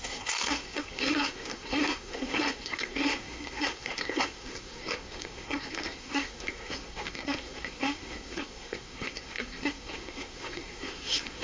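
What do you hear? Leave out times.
Close-miked crunching of a ridged potato chip.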